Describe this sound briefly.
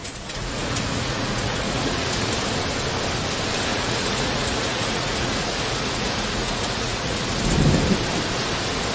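Heavy rain falling steadily as a dense hiss.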